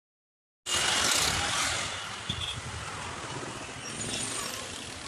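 City road traffic: engines running and tyre noise as cars and a bus pass, cutting in abruptly about half a second in after silence.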